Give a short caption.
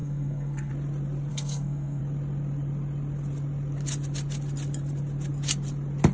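A plastic spoon stirring and mashing mayonnaise in a ceramic bowl.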